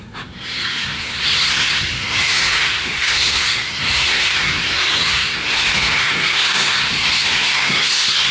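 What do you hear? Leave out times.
GWR 9300-class 2-6-0 Mogul steam locomotive No. 9351 moving off with its cylinder drain cocks open, blowing a loud hiss of steam.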